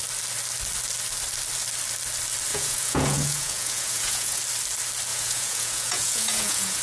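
Bitter melon and egg sizzling steadily in a frying pan over a low steady hum, with a single thump about three seconds in. Near the end a wooden spatula clicks and scrapes against the pan as the vegetables are stirred.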